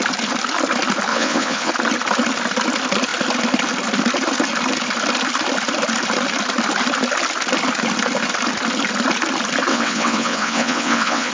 Soundscapes > Nature
Small Stream Small Waterfall
creek, Water, river, waterfall, stream, waterstream